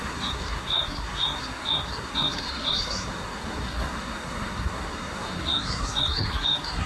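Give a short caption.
A small songbird singing two quick phrases of repeated high notes.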